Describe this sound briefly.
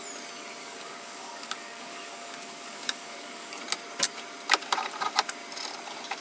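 Irregular clicks and taps of 3D-printed plastic parts being handled and pressed together on a 1/10 scale GR Supra model, over a faint steady hum.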